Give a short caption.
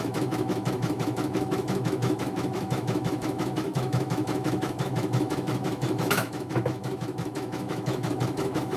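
A CNY portable computerized embroidery machine stitching a design, with a rapid, even run of needle strokes. A motor whine over it steps up and down in pitch as the hoop moves. Late on there is a single sharp click.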